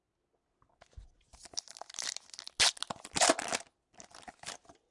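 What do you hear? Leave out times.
A Panini Chronicles baseball card pack wrapper is torn open and crinkled.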